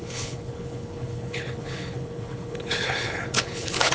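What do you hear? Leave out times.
A person's gasping, heavy breaths and sighs come and go in short bursts over the steady drone of a jet airliner's cabin. They are the breathing of a frightened, nauseous passenger close to vomiting.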